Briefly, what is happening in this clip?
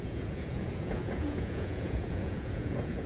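Freight train cars rolling past close by: a steady rumble of steel wheels on the rails with the clickety-clack of trucks passing over rail joints.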